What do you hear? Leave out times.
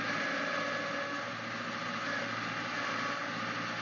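Diesel engine of a small Mitsubishi crawler bulldozer running steadily as the blade pushes a pile of soil.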